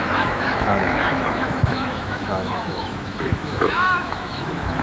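Distant shouted calls from youth football players across the pitch, one short rising-and-falling shout coming about three and a half seconds in, with a single sharp knock about one and a half seconds in.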